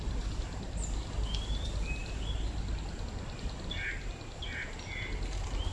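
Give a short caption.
Outdoor ambience.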